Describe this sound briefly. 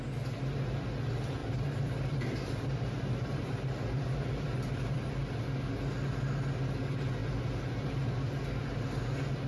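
Steady low hum of a shop's refrigerated display cases and ventilation, with a few faint knocks.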